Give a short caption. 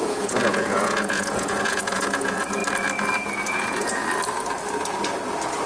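Fluid pouring in thin streams from the underside of a car into a drain bucket, splashing and trickling.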